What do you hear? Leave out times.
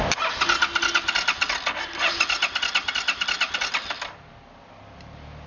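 Suzuki Intruder VS800's V-twin engine.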